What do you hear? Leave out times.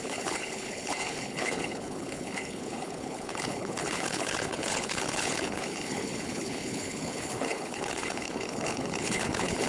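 Bicycle rolling along a city street.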